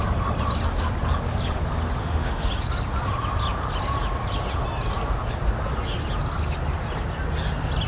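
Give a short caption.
Outdoor birds chirping and calling in short trills, over a steady low hum in the first part.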